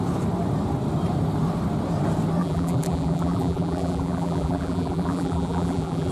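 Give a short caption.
Steady low drone of marine diesel engines from a tugboat pushing a cruise ship alongside the quay.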